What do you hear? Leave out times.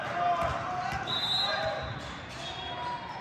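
Indoor volleyball play in a large, echoing gym: players shouting to each other, short high sneaker squeaks on the court, and the ball being struck.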